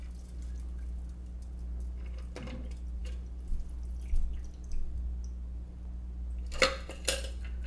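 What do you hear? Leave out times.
Cocktail being strained from a stainless steel shaker tin through a fine-mesh strainer into a glass: the liquid trickles and drips through the mesh.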